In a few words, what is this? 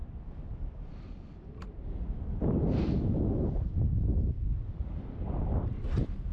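wind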